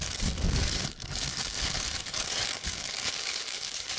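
Plastic packaging crinkling and rustling as gloved hands unwrap and handle it, with a few dull handling bumps in the first second.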